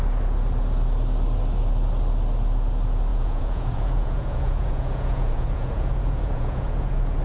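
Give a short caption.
Ferry's engine running with a steady, loud low drone, heard from aboard the moving ship.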